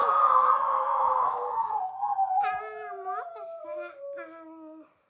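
A child's voice giving a long, loud wailing cry in play, slowly falling in pitch, followed by a few short vocal yelps over a trailing falling tone.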